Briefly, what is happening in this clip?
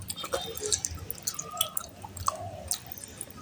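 Close-up chewing and lip smacking from a person eating, mixed with wet, sticky squishing and clicks as fingers knead rice into oily curry on a plate.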